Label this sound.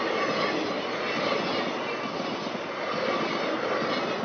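freight train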